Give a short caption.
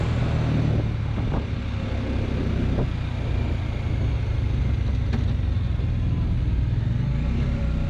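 Motorcycle engine running under way.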